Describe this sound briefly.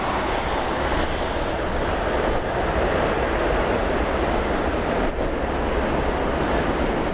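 Airbus A330-300 jet engines running as the airliner taxis slowly and turns onto the runway.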